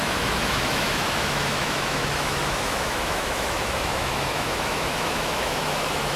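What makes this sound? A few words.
ambient noise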